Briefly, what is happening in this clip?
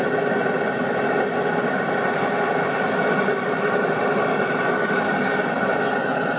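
Homemade siphon-nozzle waste oil burner firing on LPG and compressed air.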